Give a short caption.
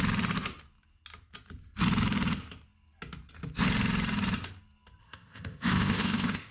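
Impact wrench running lug nuts onto the wheel studs, not yet torqued. It fires in about six short bursts.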